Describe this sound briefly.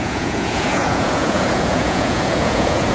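Steady rush of river water spilling over a low concrete weir.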